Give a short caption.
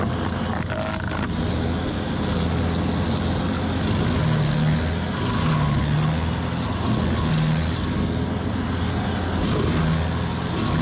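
Carlton SP8018 TRX stump grinder running hard as its cutter wheel grinds into an oak stump.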